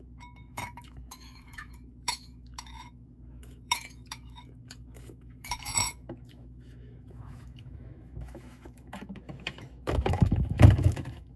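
Metal chopsticks clinking against a bowl, several separate sharp clinks with a short ring. Near the end comes a louder, longer clatter of handling noise close to the microphone.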